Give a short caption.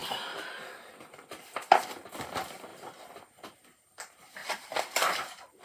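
A picture book being handled, its paper pages turned: scattered soft rustles and light knocks.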